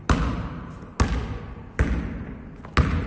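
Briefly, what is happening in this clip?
Basketball dribbled on a hard sports-hall floor in a steady rhythm of bounces, each one ringing on briefly in the hall.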